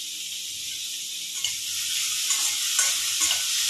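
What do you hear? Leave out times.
Chopped vegetables sizzling in hot oil in a stainless steel kadai. A slotted steel spatula scrapes and clinks against the pan as they are stirred.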